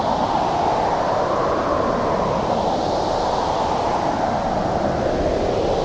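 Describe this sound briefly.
Howling blizzard wind, a steady rush whose pitch slowly rises and falls in long swells.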